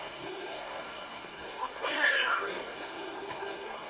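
A loud, high cry lasting under a second and falling in pitch, about halfway through, over the background murmur of passing shoppers.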